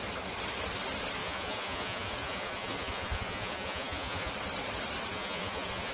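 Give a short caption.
Small waterfall pouring over rocks into a stream.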